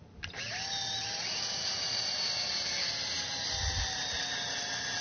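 Cordless drill driving a hex-head wood screw into a speaker baffle to mount a driver. The motor spins up with a short rising whine about half a second in, runs steadily for about five seconds, and stops suddenly.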